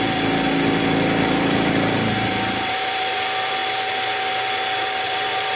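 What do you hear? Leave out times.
Harbor Freight 44991 mini mill running.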